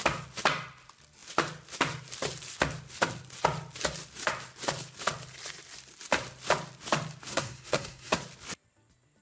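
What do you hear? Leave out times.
Woven plastic rice sack full of Chinese potatoes (innala) rustling as it is worked by hand.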